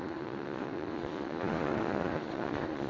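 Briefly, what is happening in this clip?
Motorcycle riding along a road at steady speed: wind rushing over the camera's microphone over a steady engine hum.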